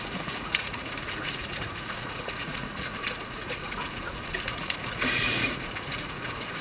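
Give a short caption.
Underwater reef ambience heard through a dive camera: a steady faint crackle of small clicks and hiss.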